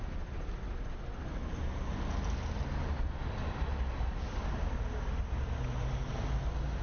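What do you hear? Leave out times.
City street traffic: motor vehicles driving past.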